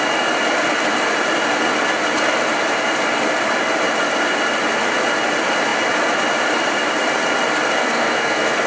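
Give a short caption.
WSM-1300 film slitting machine running at steady speed: rollers and rewind shafts turning as printed plastic film is slit into narrow strips and wound, making an even mechanical whir with faint high tones.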